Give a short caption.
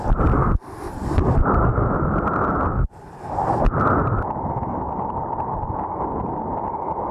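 Wind buffeting an action camera's microphone as a kiteboard rides across choppy water, with the rush of water under the board. The noise surges loudly a few times and cuts out briefly several times.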